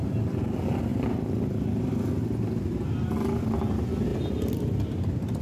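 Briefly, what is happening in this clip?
Many classic and café-racer motorcycles running together in a tightly packed crowd, a loud, steady rumble of engines.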